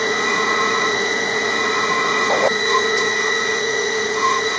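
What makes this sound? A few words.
CNC mill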